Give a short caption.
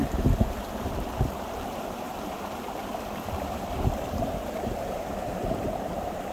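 Water rushing steadily through a breach in a beaver dam and running off below as a fast, foamy stream.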